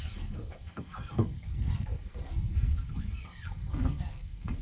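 Wind buffeting the microphone while a hooked bull shark is played on a light spinning rod and reel, with scattered clicks from the reel and line. A whistle-like call rises and falls about three seconds in.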